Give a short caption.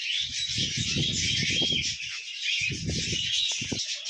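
Many small birds chirping and chattering continuously.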